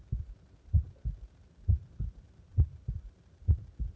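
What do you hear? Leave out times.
Heart beating at rest.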